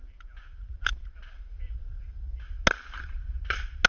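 Pistol shots: four sharp cracks one to two seconds apart, the last two the loudest, each with a short ringing tail.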